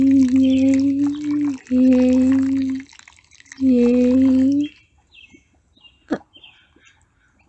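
A woman humming one steady low note in three stretches, broken twice and stopping about four and a half seconds in. After that only faint drips and small clicks of wet mud.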